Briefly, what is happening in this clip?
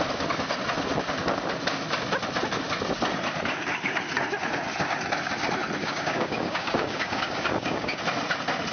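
Front-loading washing machine spinning with a stone in its drum: a loud, continuous rapid clattering and banging as the stone hammers the drum and the badly unbalanced machine shakes.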